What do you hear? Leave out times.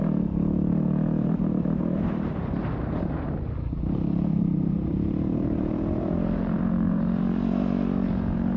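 Yamaha YZ250F motocross bike's single-cylinder four-stroke engine heard from on the bike while it is ridden around a dirt track, revving up hard and dropping back again and again as the rider accelerates, shifts and rolls off for corners.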